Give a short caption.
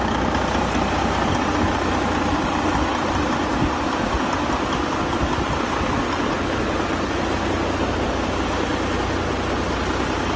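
Detroit DD16 inline-six diesel engine running steadily on a test stand, with no revving.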